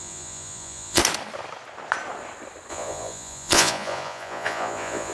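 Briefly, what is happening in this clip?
Slow aimed semi-automatic fire from an M16-family 5.56 mm carbine.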